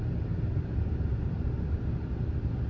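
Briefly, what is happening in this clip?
Steady low road and engine rumble of a vehicle driving along, heard from inside the vehicle.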